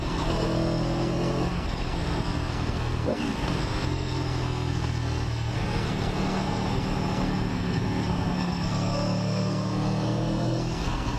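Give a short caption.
Aprilia Tuono V4 1100 RR's V4 engine heard from on board while riding, its pitch rising and falling again and again as the throttle is opened and closed through the bends.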